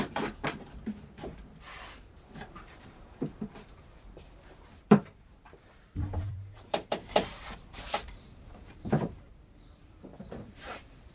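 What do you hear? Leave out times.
Irregular mechanical clicking and rattling.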